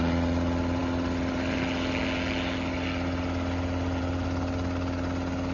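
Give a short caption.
Robinson R22 helicopter's piston engine running on the ground with the rotor turning.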